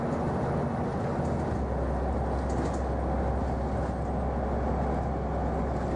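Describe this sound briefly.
Scania N94UB Omnidekka double-decker bus heard from inside the passenger cabin while under way: a steady low engine drone with road and tyre noise.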